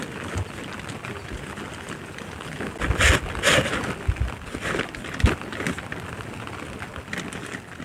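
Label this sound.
rustling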